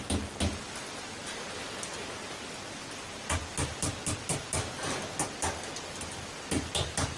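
Hammer tapping small nails into an adobe wall to pin steel reinforcing mesh: faint, quick strikes in three runs, about four at the start, about seven from about three and a half seconds in, and about five near the end.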